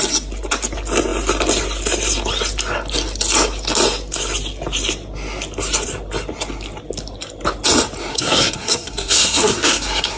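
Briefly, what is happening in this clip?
Close-up eating sounds from a cooked goat's head: meat pulled apart by hand, wet chewing and lip smacking, and fingers and bones scraping the tray. These come as a run of irregular sharp smacks and clicks, some louder than others.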